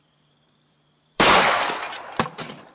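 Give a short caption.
A single gunshot from a Smith & Wesson Model 10 .38 Special revolver with a 4-inch barrel, firing a Buffalo Bore 158-grain +P load.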